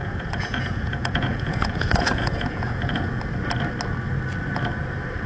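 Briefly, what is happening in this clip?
Kobe Electric Railway electric train, car 3015, running along the track, heard from the driver's cab.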